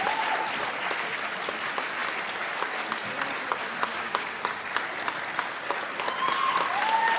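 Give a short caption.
Auditorium audience applauding steadily.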